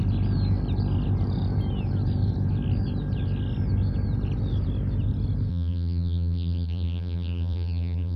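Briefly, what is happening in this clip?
Several birds singing together, many quick chirps and whistles overlapping, over a steady low hum.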